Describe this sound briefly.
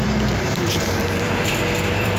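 Solaris Urbino 12 city bus, fourth generation, heard from inside at the front while driving.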